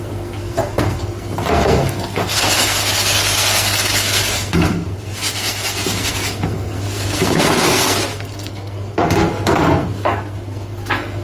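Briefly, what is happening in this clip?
Metal tongs clattering and scraping in a deep fryer's wire basket of frying tortilla chips, with scattered knocks over a steady low hum.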